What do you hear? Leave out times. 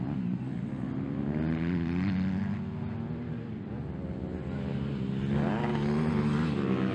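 Motocross bike engines revving hard and backing off as the bikes race around a dirt track, the pitch repeatedly climbing and dropping with throttle and gear changes, at times several engines at once.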